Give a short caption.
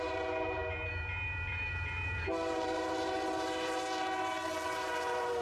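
Multi-tone air horn of a CP GE AC4400CWM diesel locomotive leading an empty coal train.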